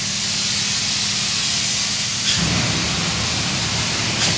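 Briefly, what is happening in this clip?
Polyurethane spray-foam gun hissing steadily as it sprays insulation foam, over a steady low hum.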